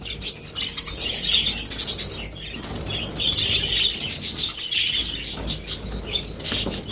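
A flock of budgerigars chattering with many short high chirps, with bursts of wing fluttering as the birds fly about inside a wire cage.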